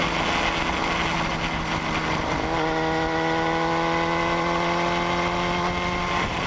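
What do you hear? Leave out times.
Sport motorcycle engine running at speed on a winding road.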